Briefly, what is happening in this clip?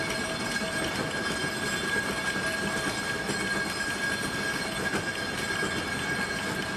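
Mount Washington Cog Railway steam locomotive No. 9, built in 1904, working as it climbs away from the base station, with a steady high tone running throughout.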